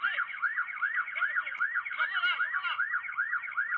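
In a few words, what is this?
siren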